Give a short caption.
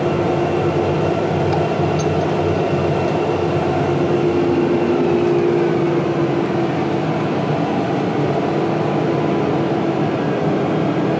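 Deutz-Fahr 9340 TTV tractor heard from inside its cab while working under load pulling a high-speed disc.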